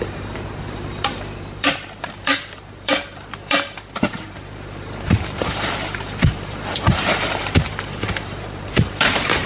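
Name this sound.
digging stick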